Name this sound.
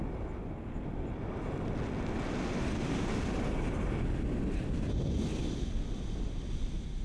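wind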